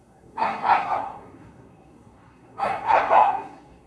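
A dog barking in two short bursts of two or three quick barks each, about two seconds apart.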